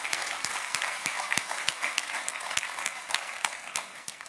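Audience applauding, many hands clapping, thinning out and dying away near the end.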